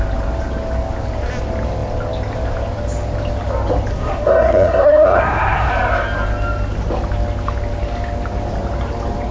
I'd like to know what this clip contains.
Soundscapes > Other
250821 134549 PH Bulldozer and chainsaws in the mangrove
Bulldozer and chainsaws in the mangrove. (Take 2) I made this recording from the side of a small road bordering a mangrove, in Tacligan (San teodoro, Oriental Mindoro, Philippines). One can hear a bulldozer working (probably in order to build a resort or something like that), while chainsaws are cutting trees in the mangrove. In the background, some breeze in the trees, a small water stream, cicadas, some birds, and distant voices. Recorded in August 2025 with a Zoom H5studio (built-in XY microphones). Fade in/out applied in Audacity.